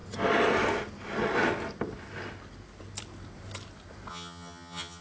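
Crispy deep-fried puri being broken apart by hand: two loud crackling, rasping crunches in the first two seconds, then scattered small clicks.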